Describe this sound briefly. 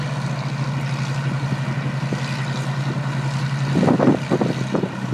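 Hawker Hurricane fighters' Rolls-Royce Merlin V12 piston engines running steadily as the planes taxi.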